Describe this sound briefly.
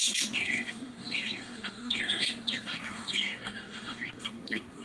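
Budgerigars chirping and chattering.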